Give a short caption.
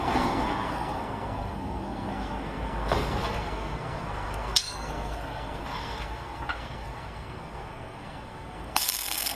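Electric angle grinder with a sanding disc running under load against the steel guard of a hand-forged Bowie knife: a loud, steady whine with a grinding hiss.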